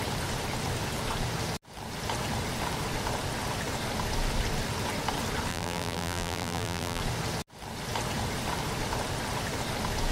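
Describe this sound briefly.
A steady rain-like hiss with no speech.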